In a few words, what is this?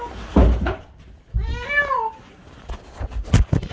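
cat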